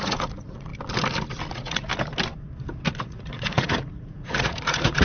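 Small toy cars and trucks clattering and clicking against one another as they are handled and set back in a cardboard box, a quick irregular run of light knocks with a short lull near the end.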